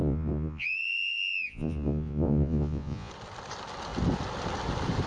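A whistle sounds once, a steady high note held for about a second, about a second in. From about three seconds in comes the flapping of a large flock of birds taking off together, an even rain-like hiss.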